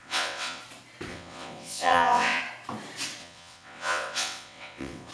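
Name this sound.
footsteps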